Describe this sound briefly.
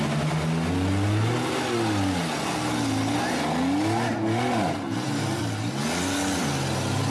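Several demolition-derby minivan engines revving hard, the pitch rising and falling over and over, as the jammed-together vans push against each other.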